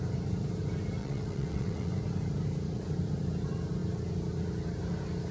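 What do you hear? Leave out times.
A motor running steadily.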